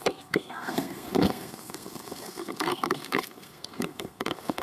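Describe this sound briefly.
Rubber boots sloshing and splashing through muddy water in irregular steps.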